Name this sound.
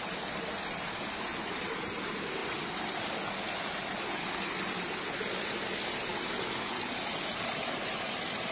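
stream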